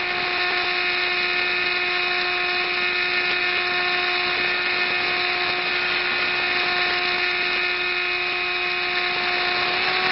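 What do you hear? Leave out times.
Model aircraft motor and propeller running with a steady whine, heard from a camera mounted on the wing.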